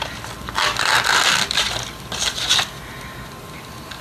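Thin paper and ribbon rustling and scraping as a ribbon is drawn on a needle through the top of a paper box, with a sharp tick just under a second in and rustling that dies down about halfway through.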